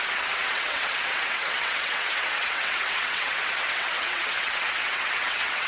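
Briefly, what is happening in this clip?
Studio audience applauding steadily, with scattered cheers and whistles.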